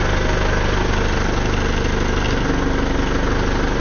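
Heli forklift engine idling steadily, heard from the operator's seat, while the mast tilt lever is worked.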